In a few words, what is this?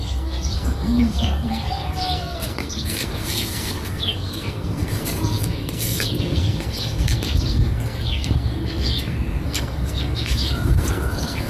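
rooster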